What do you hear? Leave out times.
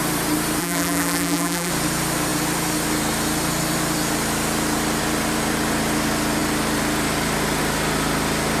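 Wood-Mizer LT15 band sawmill's gas engine running at cutting speed while the band blade saws through a log, the saw head pushed along by hand.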